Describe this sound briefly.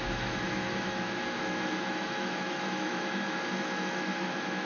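Steady electric motor hum with fixed tones, running unchanged throughout.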